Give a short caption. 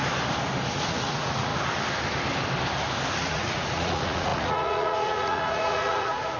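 EMD GP-38 and GP-35 diesel locomotives working with a steady low drone, with wheel noise from the passenger coaches rolling past on the rails.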